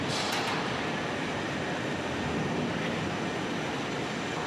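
Steady, loud rumble and hiss of machinery in a metal fabrication workshop.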